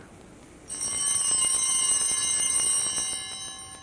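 Altar bells rung at the elevation of the chalice after the consecration: a bright ringing of several bells that starts suddenly about a second in, holds for a couple of seconds, then fades away near the end.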